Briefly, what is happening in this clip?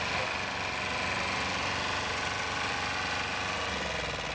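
Engine of a two-wheel walking tractor running steadily with a fast, even beat as its rear rotary tiller churns through soil.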